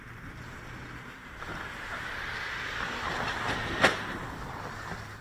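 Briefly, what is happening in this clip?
Outdoor noise.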